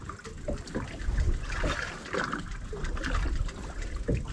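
Water lapping and trickling against the hull of a small fishing boat, with a few faint scattered knocks and clicks.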